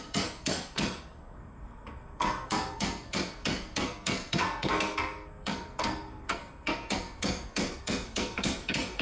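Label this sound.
hammer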